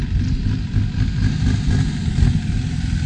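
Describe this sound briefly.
Turbocharged diesel engine of a Thai long-tail racing boat running under way, a loud low drone with a thin high whistle that glides slowly down in pitch.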